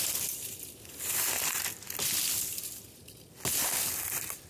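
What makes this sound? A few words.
axe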